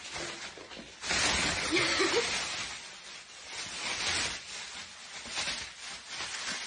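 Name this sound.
plastic bag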